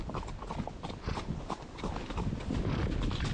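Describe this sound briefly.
Horse's hoofbeats, a quick, irregular run of thuds and clicks over a steady low rumble.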